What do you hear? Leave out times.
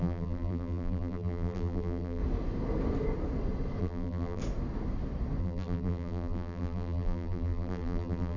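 Class 717 electric multiple unit running in tunnel, heard from inside the carriage: a steady low rumble of wheels on rail.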